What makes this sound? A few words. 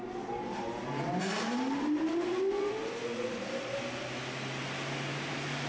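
bandsaw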